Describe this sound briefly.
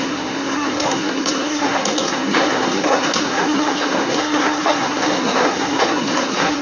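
Samsung Ecobubble WF1804WPU front-loading washing machine drum tumbling wet laundry during the wash.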